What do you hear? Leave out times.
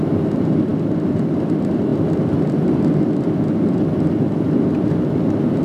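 Steady in-cabin noise of a Boeing 737-700 in flight, heard from a seat over the wing: the low, even rumble of its CFM56 turbofan engines mixed with airflow rush, unchanging throughout.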